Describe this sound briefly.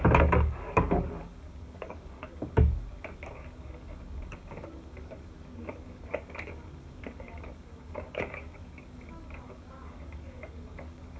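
Hard plastic parts of a Bakugan battle arena being handled and fitted together, in irregular knocks and clatters.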